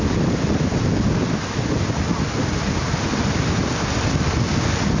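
Steady rushing and hissing of water spray thrown up by a barefoot water skier's feet planing across the water at speed, with wind buffeting the microphone.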